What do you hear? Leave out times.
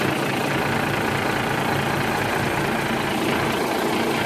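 Freshly rebuilt Mack E7 inline-six diesel engine idling steadily, close up in the engine bay.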